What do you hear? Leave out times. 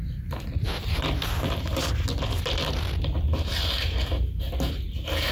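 Plastic bucket scraping and knocking on stone pavers as a Labrador puppy noses and shoves it along. There are irregular scrapes and clicks, with the puppy's paws pattering between them.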